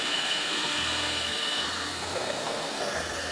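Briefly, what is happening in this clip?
Electric hand mixer running steadily, its beaters whipping a thin instant-coffee and sugar mixture in a glass bowl to make dalgona coffee froth.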